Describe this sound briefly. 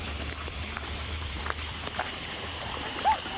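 Trout splashing at the pond surface as they take thrown fish food: many small, scattered splashes.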